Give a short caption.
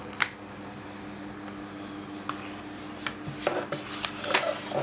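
Steady mechanical hum, like a fan or air conditioner running.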